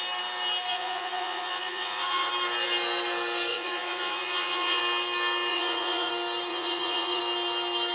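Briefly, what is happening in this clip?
Black+Decker rotary tool spinning a small cut-off disc through a tin can: a steady high motor whine under a harsh grinding hiss.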